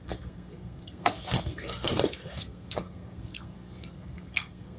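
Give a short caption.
A person chewing a bite of cooked venison and Wagyu beef patty with the mouth close to the microphone.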